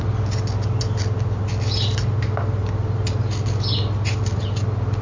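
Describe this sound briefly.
A wooden pencil being turned by hand in a brass M+R Pollux wedge sharpener, its blade cutting the first point on an unsharpened pencil.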